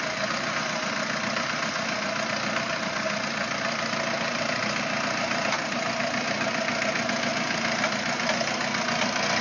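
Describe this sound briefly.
Vintage tractor engine running steadily under load as it pulls a plough through stubble.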